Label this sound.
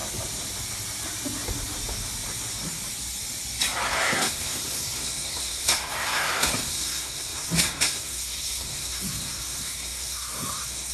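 spray foam gun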